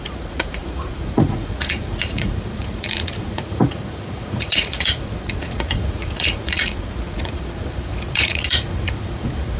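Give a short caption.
Irregular sharp clicks and snips of a small metal hand tool and screw clamp being worked on thin split-flap cards, sometimes singly and sometimes in quick pairs.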